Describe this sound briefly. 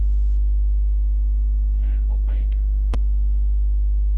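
Loud, steady electrical mains hum with a stack of overtones above it. A faint voice murmurs a few times underneath.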